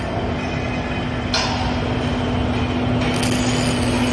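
Factory workshop noise from container-house manufacturing: a steady machine hum under a general din, with a sudden loud hissing noise that starts about one and a half seconds in and lasts about two seconds.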